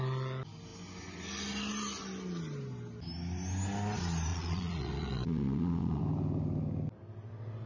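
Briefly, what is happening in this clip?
Drift cars' engines revving hard, pitch climbing and dropping again and again, with tyres screeching under the slides.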